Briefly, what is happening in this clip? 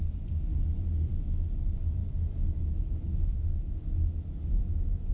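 Car driving, heard from inside the car: a steady low rumble of road and engine.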